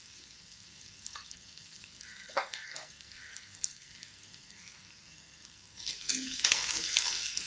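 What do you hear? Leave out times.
Chopped onion, green chilli and cumin hitting hot oil in a kadhai with peanuts.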